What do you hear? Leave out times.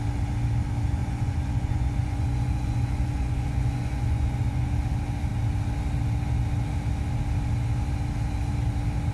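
Piper PA-28's piston engine and propeller running steadily in flight, heard inside the cockpit as an even, loud drone with a constant hum above it.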